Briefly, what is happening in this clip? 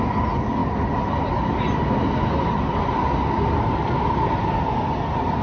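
Inside a moving SMRT C151 metro train (Kawasaki–Kinki Sharyo built) running at speed: a steady low rumble of wheels on rail with a constant high whine throughout.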